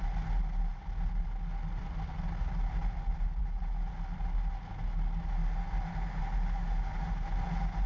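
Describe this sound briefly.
2013 Toyota FJ Cruiser driving on a snow-covered road, heard from a camera on the outside of the vehicle: a steady, loud low rumble of wind and road noise with a constant hum running through it.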